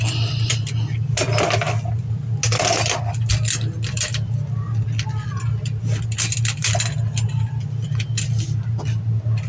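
Light clicks, taps and rattles of plastic and metal parts as a tripod light stand is handled and fitted together, with a few louder rustling strokes, over a steady low hum.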